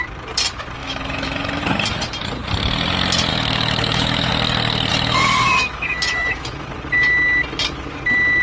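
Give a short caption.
Tractor engine running steadily.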